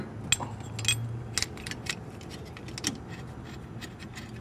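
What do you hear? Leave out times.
Small metal clicks and clinks as a threaded brake caliper piston rewind tool and its adapter are fitted against a rear caliper piston by hand.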